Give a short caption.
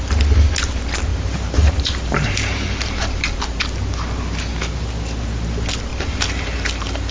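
Close-miked chewing of a hamburger.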